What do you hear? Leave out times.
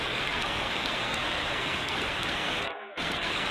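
Steady, loud static-like hiss from badly overloaded, clipped recording audio.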